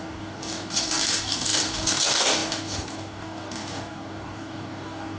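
A stack of trading cards being handled and shuffled in the hands. For about two seconds there is a run of crisp rustles and flicks as the cards slide against each other, loudest a little before the middle. A faint steady electrical hum runs underneath.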